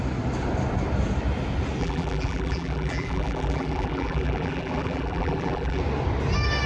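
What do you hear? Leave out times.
Steady low rumble of jet airliner engines.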